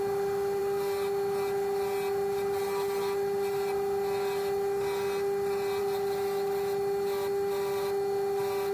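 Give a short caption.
Mac Afric bench grinder running in sped-up footage, its motor heard as one steady high-pitched hum.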